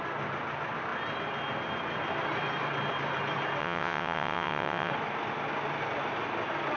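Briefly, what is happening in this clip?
Street din of a procession: a crowd's chatter over a running vehicle engine, with two spells of a high, broken beeping tone.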